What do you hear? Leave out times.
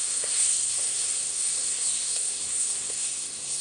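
Raw mutton pieces sizzling in hot oil with onions in a pressure cooker, stirred with a wooden spatula.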